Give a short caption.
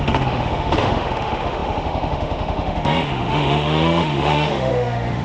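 Dual-sport motorcycle engine running under way, its revs rising and falling several times as the throttle is opened and closed.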